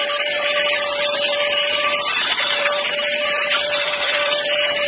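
Cordless stick vacuum cleaner running steadily: a constant whine over a broad rushing hiss.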